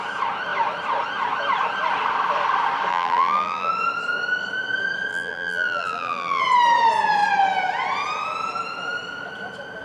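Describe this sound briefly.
Emergency vehicle siren switching between a fast yelp and a slow wail.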